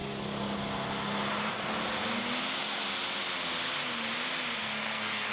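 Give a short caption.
International pro stock pulling tractor's turbocharged diesel engine at full throttle, pulling the sled.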